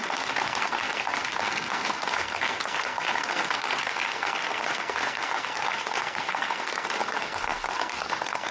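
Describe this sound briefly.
Audience applauding steadily.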